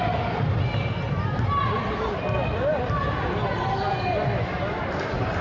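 A basketball dribbled on a hardwood gym floor, with crowd voices all around.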